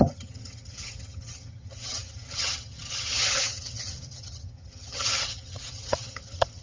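Stiff grooming brush drawn in slow scratchy strokes over a cow's hair coat, several strokes of about half a second to a second each. A sharp knock comes just after the start, and a few short ticks near the end.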